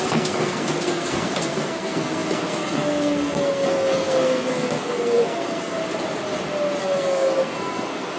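R188 subway car heard from inside, braking into a station. The rumble of wheels on rail sits under a traction-motor whine that falls in pitch in several steps, and the whine ends near the end as the train slows.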